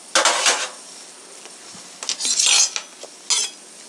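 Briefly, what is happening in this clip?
Pot lid and kitchenware clinking and clattering against a pan.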